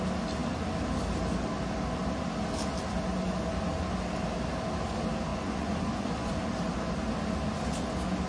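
Steady machinery drone, a constant hum with several held tones under a noisy rush, with a few faint small clicks.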